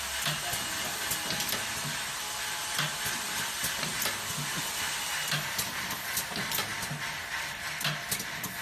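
Automatic blister packing machine running in its cycle: a sharp clack about every second and a quarter, with lighter clicks and low thuds between, over a steady mechanical hiss.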